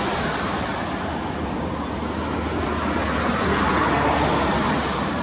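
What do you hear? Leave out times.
Road traffic.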